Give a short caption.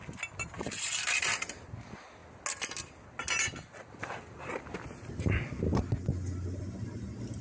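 Steel hand tools and a worn steel mower blade being handled and knocked together on concrete: a scattering of sharp metal clanks and clinks.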